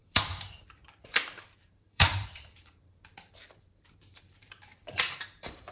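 Sharp plastic clacks from a small toy foam-dart blaster being handled: four main clacks with faint ticks between, the loudest about two seconds in.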